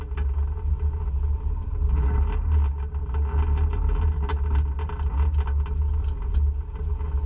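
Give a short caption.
ATV engine running steadily on a trail ride, under a heavy low rumble, with scattered rattles and knocks throughout.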